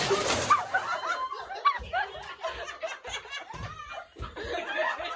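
People laughing and giggling, with a brief loud rustle against the phone's microphone at the start.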